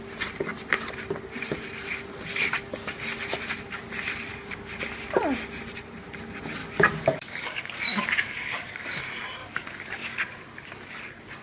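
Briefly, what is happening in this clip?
Four-week-old puppies playing with toys on a rubber mat: scattered clicks, knocks and scuffles of paws and toys.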